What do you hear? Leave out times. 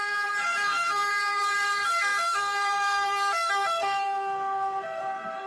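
Ambulance siren sounding as the ambulance drives past.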